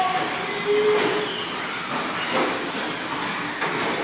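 Several radio-controlled 2wd short course trucks racing on a dirt track: a steady hiss of motors, gears and tyres, with brief whines that rise and fall as the trucks speed up and slow down.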